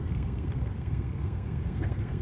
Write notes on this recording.
Recording of waves at the beach. This has been done simultaneously on two pairs of microphones: MKH 8020 and DPA 4560. This one is recorded with a pair of Sennheiser MKH 8020, 17cm AB, on Sound Devices MixPre-6 II.